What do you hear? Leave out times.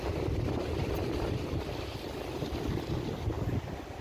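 Wind buffeting the microphone outdoors.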